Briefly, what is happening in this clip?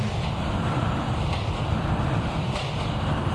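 NYC Subway R160 train pulling into an elevated station: wheels running on the rails under a dense low rumble, with the electric propulsion whining in rising and falling tones.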